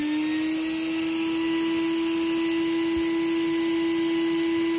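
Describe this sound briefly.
Quantum QX 8002 water-filtration upright vacuum running steadily with a pitched motor hum, drawing through its hose.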